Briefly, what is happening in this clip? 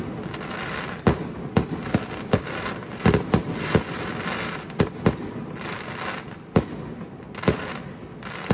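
Aerial fireworks display.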